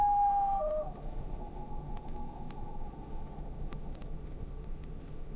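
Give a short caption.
Common loon giving one long wailing call.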